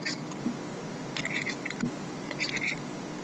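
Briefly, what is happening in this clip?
Trading cards being handled and slid against one another: short scratchy clicks and rustles in a few clusters.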